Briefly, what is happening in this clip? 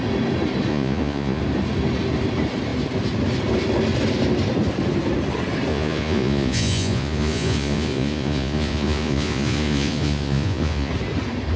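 A freight train's tank cars rolling past close by at speed: a steady loud rumble with the wheels clicking over the rail joints, and several short bursts of high-pitched wheel squeal.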